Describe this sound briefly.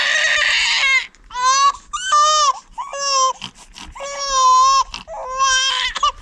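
A baby crying: a string of short, high, pitched cries.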